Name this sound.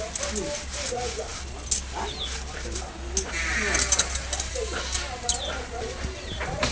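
animal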